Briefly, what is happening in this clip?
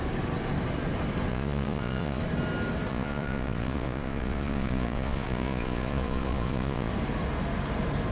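Heavy diesel engines of a bulldozer and dump trucks working steadily.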